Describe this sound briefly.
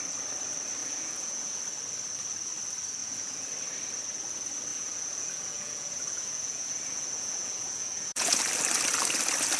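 A steady, high-pitched insect chorus.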